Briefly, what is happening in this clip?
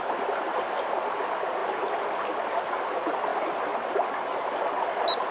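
Steady rushing of running water, like a nearby stream.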